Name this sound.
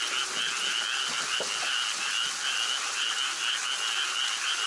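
frog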